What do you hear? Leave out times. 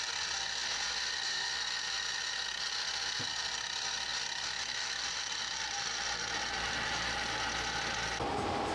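Drill press running steadily while drilling pin holes through a knife handle scale, with a steady whine.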